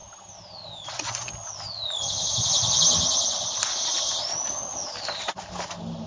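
An aerosol can spraying, a hiss lasting about two seconds, among a run of high falling squeals.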